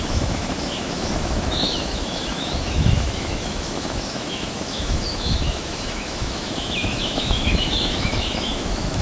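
Wind gusting on the microphone in an uneven low rumble, with small birds chirping in short calls here and there.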